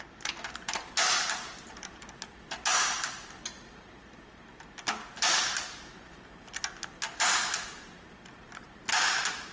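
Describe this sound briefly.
Impact punch-down tool snapping as it seats and trims the eight wires of a Cat 5e cable into a patch panel's terminals.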